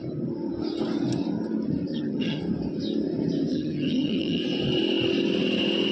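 A vehicle engine running steadily and growing gradually louder, with a steady high whine joining about three and a half seconds in.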